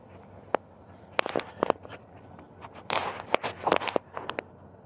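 Irregular sharp clicks and crackling rustles from someone walking with a handheld phone, busiest for about a second past the middle.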